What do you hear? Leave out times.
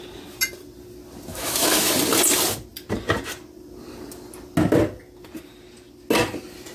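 Serving utensils clinking and scraping against plates and cooking pots as food is dished out: a few sharp separate clinks.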